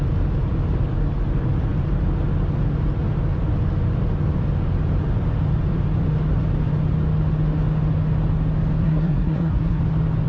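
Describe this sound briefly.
Interior of a 2002 Skoda Octavia with its 1.8-litre turbocharged four-cylinder petrol engine droning steadily at high autobahn speed, under tyre and wind noise inside the cabin.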